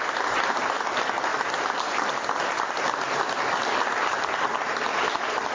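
A group of people applauding, with steady clapping throughout.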